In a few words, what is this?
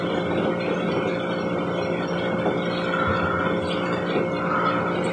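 slurping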